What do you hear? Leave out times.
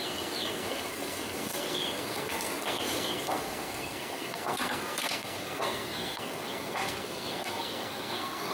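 Small birds chirping repeatedly in short, falling chirps over steady outdoor background noise. A few sharp clicks or knocks come through.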